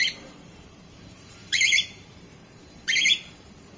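A cockatiel giving three loud, high-pitched calls, each about a third of a second long, spaced roughly a second and a half apart.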